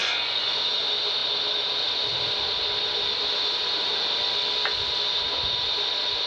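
MK masonry wet saw running steadily, its diamond blade giving a high grinding whine, with a couple of light knocks.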